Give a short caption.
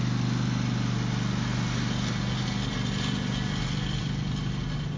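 Riding lawn mower's small engine running steadily under load as it tows a pickup truck.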